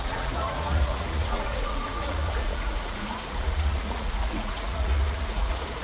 Gáldar, Gran Canaria, at the fountain